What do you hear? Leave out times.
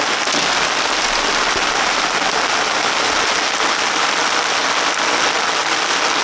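Steady rain falling.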